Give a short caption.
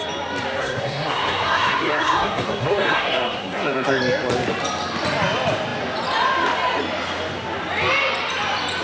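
Indoor volleyball rally: the ball being hit with sharp smacks, shoes squeaking on the court floor, and players and spectators calling out, all echoing in a large gym.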